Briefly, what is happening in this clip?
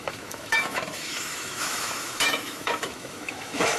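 Wood stove fire hissing and crackling.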